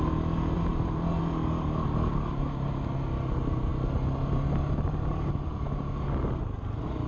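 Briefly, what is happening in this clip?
Dirt bike engine running under a rider on a trail, its pitch rising and falling again and again as the throttle opens and closes.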